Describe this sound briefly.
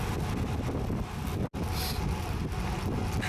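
Strong wind buffeting the microphone of a camera on a moving road bicycle.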